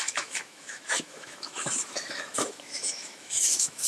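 Handling noise as a rolled StackMat is taken out of its cylindrical packaging: scattered light clicks and taps, with a brief rustle of the mat and wrapping about three and a half seconds in.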